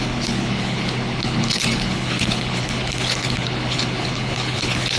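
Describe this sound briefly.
Crinkling of a handmade flower's plastic-bag petals as they are squeezed and handled, in about five short crackly bursts over a faint steady low hum.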